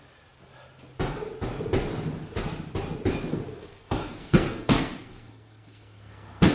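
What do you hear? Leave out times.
Gloved punches smacking into a 3-in-1 wall-mounted heavy bag, in quick combinations of several hits with short pauses between them.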